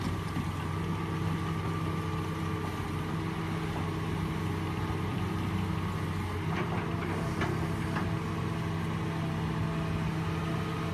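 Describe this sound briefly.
Heavy diesel engines of a semi-trailer dump truck and an excavator running steadily.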